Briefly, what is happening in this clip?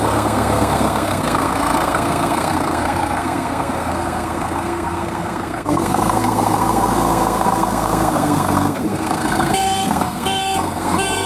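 A heavy vehicle engine running.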